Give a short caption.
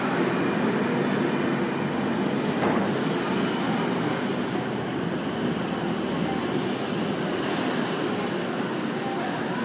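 Sydney Trains K-set double-deck electric train arriving at the platform: a steady rolling rumble with wheel noise.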